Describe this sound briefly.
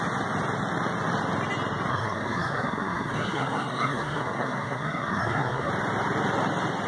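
Steady running noise of a motorcycle being ridden along a road: the engine with a constant rush of wind and road noise over it.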